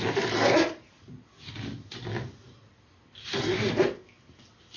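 Kitchen knife slicing lengthwise through a fresh cucumber on a plastic cutting board: a few separate cutting strokes, each lasting under a second.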